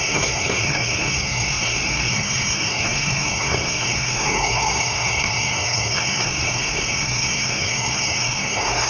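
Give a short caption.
Steady chorus of night insects trilling at two pitches, one high and one lower, with a few faint clicks.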